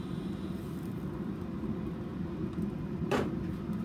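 A steady low hum, and a single sharp knock about three seconds in.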